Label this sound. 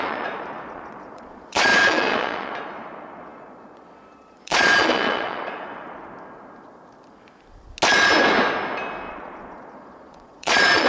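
revolver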